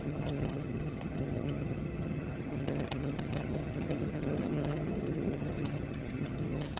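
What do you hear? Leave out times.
Mountain bike rolling downhill over a dirt and gravel trail: a steady low rumble of tyres and wind buffeting the microphone.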